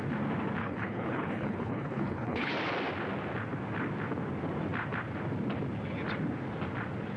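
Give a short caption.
Steady drone of bomber aircraft engines under repeated anti-aircraft flak bursts, with men's voices breaking in through the din.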